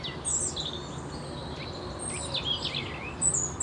Seigy, France - Countryside in winter
Seigy, France, Winter atmosphere winter, few birds, car passes away
by F Fayard - PostProdChahut
Sound Device 633, MS Neuman KM 140-KM120